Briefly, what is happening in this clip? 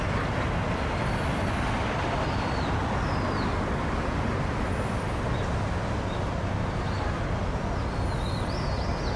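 A steady low rumble, with small birds chirping in short calls again and again over it, and a few faint clicks.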